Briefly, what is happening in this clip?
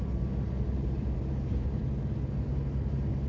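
Road vehicle's engine and road noise heard from inside the cabin while driving: a steady low drone with an engine note.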